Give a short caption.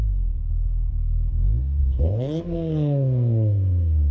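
Honda Civic Si FA5 sedan's 2.0-litre four-cylinder idling through an Invidia Q300 cat-back exhaust with a large muffler, heard at the tailpipe. Five quick throttle blips, climbing from about 3,000 to 5,000 rpm, each falling back to a steady idle.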